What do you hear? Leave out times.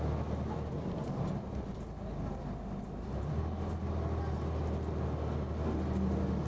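Dennis Arrow double-decker bus engine thrashing under load, heard from inside the saloon.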